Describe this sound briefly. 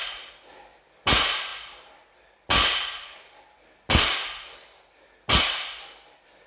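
A 60 kg barbell touching down on the floor mat on each deadlift rep.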